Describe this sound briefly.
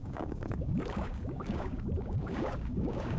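Water lapping and sloshing in a hole cut in lake ice, slapping against a floating freediving buoy in many small, irregular splashes.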